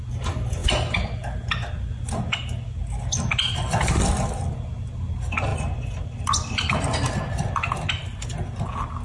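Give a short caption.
Java sparrows in a cage pecking at bok choy leaves, with short chirps and sharp clicks scattered irregularly.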